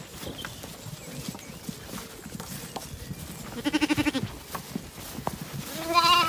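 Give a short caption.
Zwartbles lambs bleating: two bleats over quiet background.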